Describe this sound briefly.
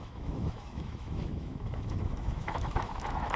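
Mountain bike riding fast down a dry dirt trail, heard from a GoPro on the rider: a rushing noise with tyres and bike clattering over rough ground.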